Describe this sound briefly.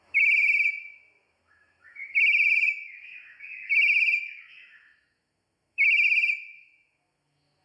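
Black-capped lory calling.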